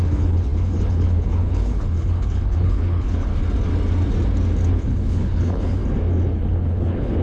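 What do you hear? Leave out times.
Steady, heavy low rumble of a freight car rolling over the rails at speed, heard from on board the car.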